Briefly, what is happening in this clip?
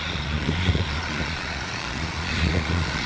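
Engines of an aeroplane on final approach, heard as a steady, still-distant drone, over the wash of waves breaking on the beach and an irregular low rumble.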